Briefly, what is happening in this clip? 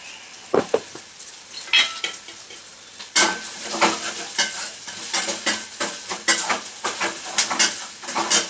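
Hot cooking oil crackling and spitting in a pan.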